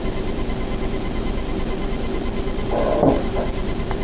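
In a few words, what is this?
hum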